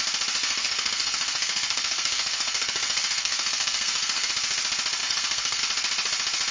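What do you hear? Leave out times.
Prototype Shoei MG42 airsoft electric gun with a high-cycle motor firing on full auto. It starts as a fast stream of clicks with a brief break.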